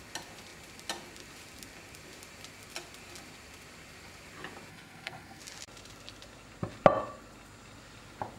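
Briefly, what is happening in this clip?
Thin pancake batter frying in a hot pan with a faint, steady sizzle, while a cooking utensil clinks and taps against the cookware at irregular intervals.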